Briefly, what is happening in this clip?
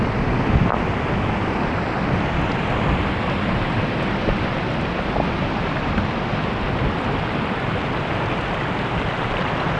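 The Kagami River rushing through a rocky gorge, a steady roar of falling water that grows steadily louder.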